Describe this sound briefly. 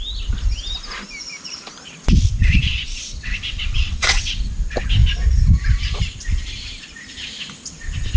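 Wild birds calling.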